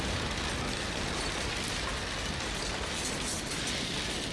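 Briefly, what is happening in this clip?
Loud, dense rumbling roar that sets in suddenly and slowly fades, with scattered sharp clicks running through it.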